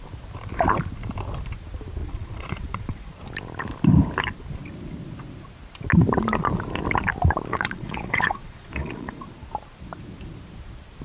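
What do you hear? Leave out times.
Muffled underwater sound picked up through an action camera's housing: irregular water sloshing and rumbling, with scattered sharp clicks and knocks, heaviest in a few clusters.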